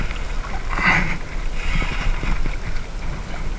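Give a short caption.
Small waves slapping against a stand-up paddleboard.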